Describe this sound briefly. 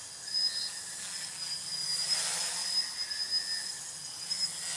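A tricopter's three brushless outrunner motors (2216 size, 900 kV) spinning 8x4.5 carbon-fibre props in flight.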